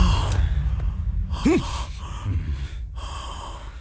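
A man's short gasp a little before the middle, over a low rumble that fades away.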